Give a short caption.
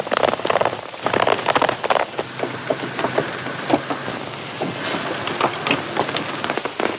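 Hurried footsteps clattering on wooden stairs and planking.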